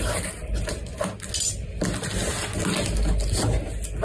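Scattered light clicks and taps from hands handling and picking at a cardboard shipping box to get it open.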